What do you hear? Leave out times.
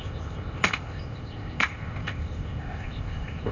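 Machete chopping a young green coconut on a wooden stump: about ten sharp, irregularly spaced strikes.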